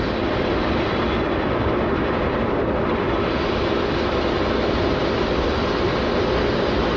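Steady rush of wind and road noise from a car driving fast on a highway, heard from inside the car.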